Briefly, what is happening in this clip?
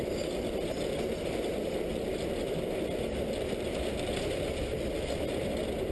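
Steam locomotive running along the track, heard close up from its side: a steady, loud running noise with no break.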